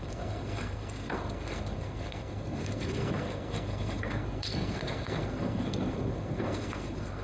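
Steel hand tools clinking and knocking as a tie rod end puller is fitted onto the tie rod end and worked with a wrench: a few scattered sharp clicks, the sharpest about four and a half seconds in, over a steady low hum.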